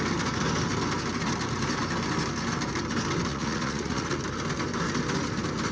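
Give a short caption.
Diesel engine of a Farmtrac Champion tractor running steadily under load while it pulls a rear-mounted reaper cutting a fodder crop.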